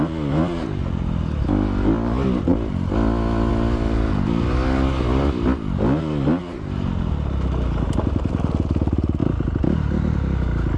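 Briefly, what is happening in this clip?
Honda dirt bike engine being ridden, its revs rising and falling several times as the throttle is worked.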